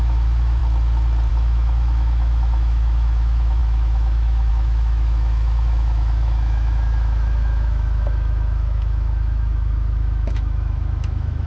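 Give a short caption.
Porsche 911 (993)'s air-cooled 3.6-litre flat-six idling steadily after a cold start.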